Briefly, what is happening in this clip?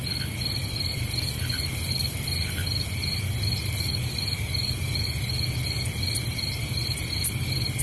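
Crickets chirping in a steady, rapidly pulsing high trill over a low, even hum.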